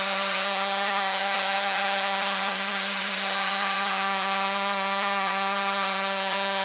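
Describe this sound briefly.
CNC router spindle running with a steady whine while its cutter mills a slot through MDF, with a gritty cutting noise over the whine.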